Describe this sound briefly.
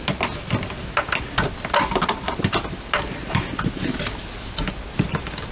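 Irregular light clicks and taps of a screwdriver winding in the two carburetor mounting screws on a Pioneer P40 chainsaw.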